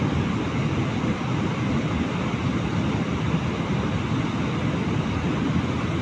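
Steady, even rush of fast-flowing river water churning below a dam where it has just fallen over the weir.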